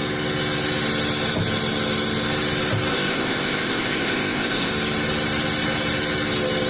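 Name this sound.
wood lathe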